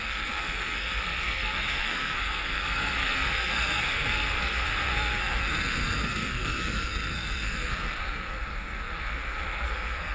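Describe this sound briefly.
Airflow of a paraglider in flight rushing over the microphone: an even, unbroken hiss with a low rumble beneath.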